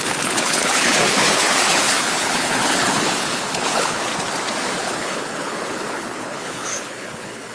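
Ocean surf washing in around the legs in shallow water, a rushing hiss that swells about half a second in and then slowly dies away.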